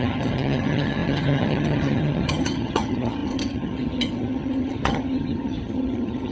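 Stainless steel tube and round base fitting clinking and tapping together as they are handled and fitted, a scatter of sharp metallic clicks over a steady low hum.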